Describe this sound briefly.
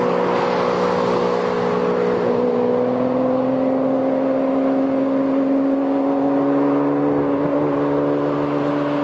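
A Ferrari Enzo's V12 accelerating away, with more cars passing, the pitch of the engine rising and falling.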